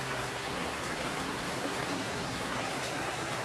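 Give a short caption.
Steady rain falling, a continuous hiss with a fine patter of drops on surfaces.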